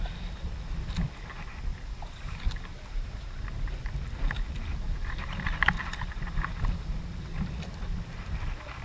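Low, steady rumble of wind and water around a small fishing boat at sea, with scattered light clicks and knocks.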